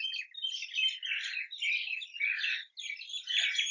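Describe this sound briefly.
Many small birds chirping and twittering in a dense, continuous chorus.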